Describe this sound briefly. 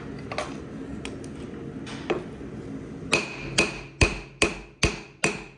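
Blacksmith's hand hammer striking a red-hot steel knife blank, forged from an old bearing, on an anvil.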